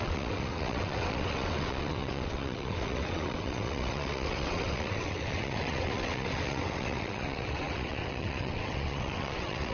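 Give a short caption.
Freight train of autorack cars rolling past close by: a steady rumble and rattle of wheels on rail, with no horn or breaks.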